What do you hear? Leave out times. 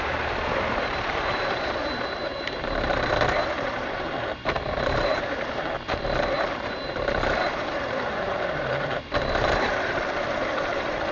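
RC car driving: its motor whine rises and falls in pitch over a steady rush of tyre and ground noise.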